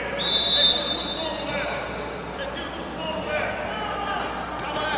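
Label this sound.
whistle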